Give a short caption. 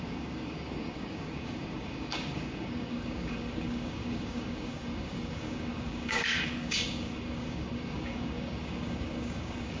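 Steady low background rumble.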